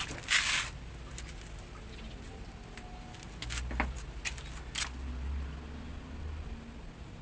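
Wires and plastic connectors of a motorcycle wiring harness being handled and twisted by hand: a short scratchy rustle near the start, then scattered small clicks and ticks.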